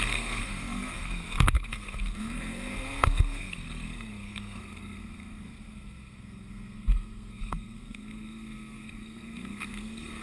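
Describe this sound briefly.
Can-Am Outlander 500 XT ATV's V-twin engine revving up and down under load on a rough uphill climb, with several sharp knocks as the machine jolts over bumps.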